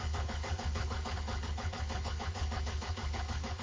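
Vauxhall C20LET 2.0 turbocharged four-cylinder engine cranking on its starter motor with an even pulsing rhythm, turning over without firing, then cut off abruptly. The coil HT leads are on the wrong way round.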